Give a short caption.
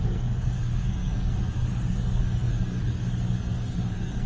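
Car engine and road noise heard from inside the cabin while driving slowly in traffic.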